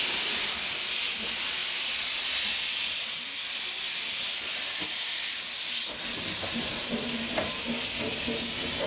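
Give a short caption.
Steam locomotive letting off a steady, loud hiss of steam.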